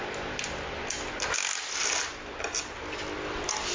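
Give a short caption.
Cordless ratchet unscrewing the 10 mm timing-cover bolts, its motor whirring in several runs that stop briefly between bolts. Sharp metallic clinks come between the runs, about a dozen times.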